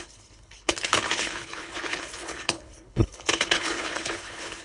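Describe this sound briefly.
Hands squeezing and crushing reformed gym chalk blocks and loose chalk powder: dense, crisp crunching and crumbling, broken by several brief silent gaps.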